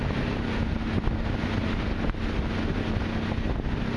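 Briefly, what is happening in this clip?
A tow boat's engine running steadily at speed, with heavy wind buffeting the microphone.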